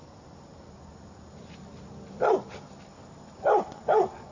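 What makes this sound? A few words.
dog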